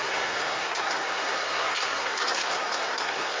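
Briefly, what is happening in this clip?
Komatsu PC200LC hydraulic excavator running as it travels on its steel crawler tracks: a steady machine noise with irregular sharp metallic clicks and clanks from the track links.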